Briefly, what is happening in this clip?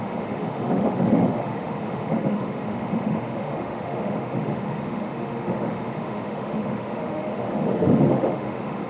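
Interior running sound of an N700-series Shinkansen car.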